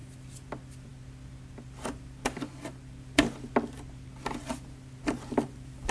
Barefoot Walking Footsteps on Wood
Foley recording of a barefooted person walking on hardwood floors.
hardwood, barefeet, foot, bare-feet, barefoot, feet, step, creaky, walk, footsteps, foley, bare-foot, floor, squeaking, wood, steps